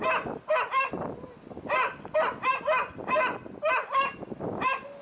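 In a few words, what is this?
dog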